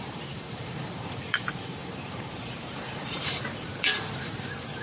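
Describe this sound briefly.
A few light, sharp clicks and taps as spices and plastic cups are handled at a flat stone grinding slab, over a steady faint high-pitched hiss.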